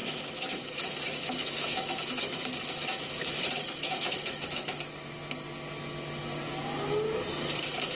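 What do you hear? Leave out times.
CNC lathe turning a metal shaft by conventional turning.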